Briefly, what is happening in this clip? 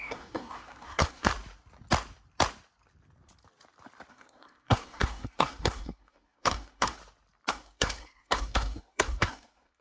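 Handgun firing fast strings of shots in a practical-shooting stage.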